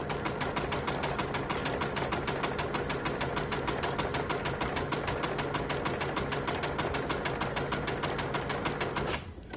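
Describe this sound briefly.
Electric home sewing machine stitching steadily, its needle going in a fast even rhythm.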